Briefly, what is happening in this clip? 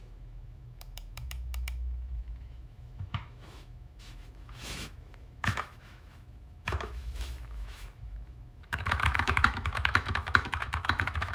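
NuPhy Air60 low-profile mechanical keyboard with tactile brown switches being typed on. A few scattered key clicks come first.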